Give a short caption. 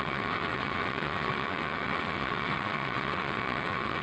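An air cooler's fan running with a steady rushing noise and a faint steady whine.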